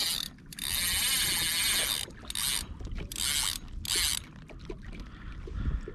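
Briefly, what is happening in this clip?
Large saltwater spinning reel cranked in short bursts under load as a hooked fish is fought, a mechanical gear whir that stops and starts with each spell of reeling.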